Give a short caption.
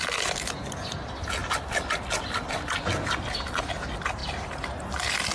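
Giant panda biting and chewing a bamboo shoot: a fast, irregular run of crisp crunches and cracks.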